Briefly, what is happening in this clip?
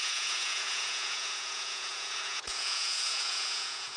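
TIG welder tacking a sheet-steel patch panel into a truck cab's filler-neck hole.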